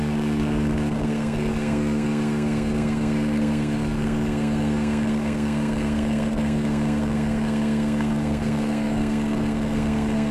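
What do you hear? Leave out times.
40 hp Yamaha outboard motor running at a steady, unchanging pitch under load, towing a rider.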